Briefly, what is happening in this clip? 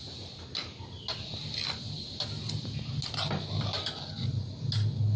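Metal spoons clinking irregularly against each other and the rim of a steel pot as spoonfuls of thick batter are scraped into hot oil, over a faint sizzle of the oil frying.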